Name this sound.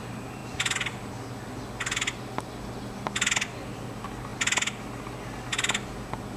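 woodpecker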